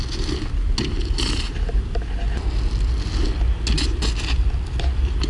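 A BMX bike ridden over snowy paving stones, giving scattered clicks and knocks over a steady low rumble on the microphone. The sound cuts in suddenly just after the start.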